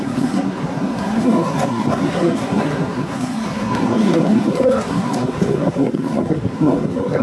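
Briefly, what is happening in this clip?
Older open-windowed electric streetcar rolling along its track: a steady rumble and clatter of the car and wheels on the rails.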